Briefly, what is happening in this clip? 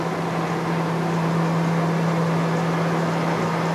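Railway wheel lathe running, a steady machine hum over a rushing noise, growing slightly louder, as it turns a large locomotive wheel to take the bumps out of its tread.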